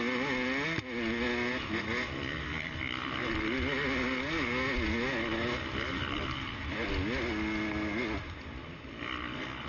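Motocross bike engine heard on board, revving up and falling back again and again as the throttle is worked along the track, with wind rush over the microphone. The revs drop off briefly about half a second in and again shortly before the end.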